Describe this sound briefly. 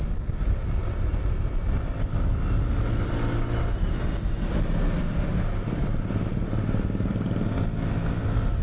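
Suzuki sport motorcycle's engine running while riding at speed, its pitch rising and falling.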